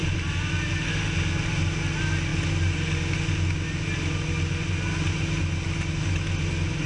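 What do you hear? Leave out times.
Motorcycle engine running steadily at cruising speed, with constant wind and road noise.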